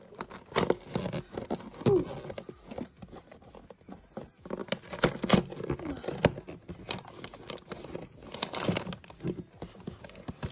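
A cardboard LEGO set box being handled and opened by hand: irregular crinkling, scraping and tearing of the cardboard, with a few louder crackles.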